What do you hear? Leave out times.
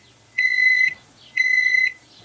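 Rival microwave oven running with a steady hum.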